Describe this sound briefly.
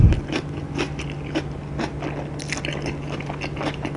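Close-miked eating: biting into and chewing a slice of tandoori chicken pizza with a charcoal-dough crust, with crunches and small mouth clicks scattered throughout.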